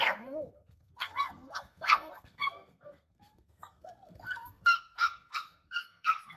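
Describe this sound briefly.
Mini goldendoodle puppies barking in play.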